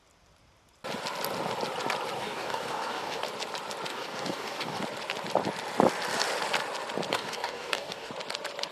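Footsteps crunching on a gravel path, a dense run of irregular crunches that starts suddenly about a second in after near silence.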